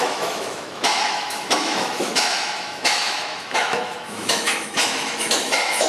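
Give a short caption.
Hammer blows on aluminium formwork.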